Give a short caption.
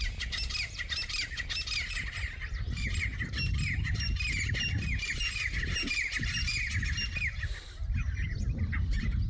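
Francolins (titar) calling in a dense run of rapid, repeated squawks, a territorial clash between a resident group and an intruding flock.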